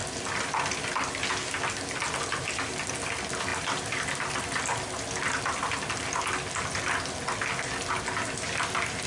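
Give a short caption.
Shrimp tempura deep-frying in a shallow pan of oil.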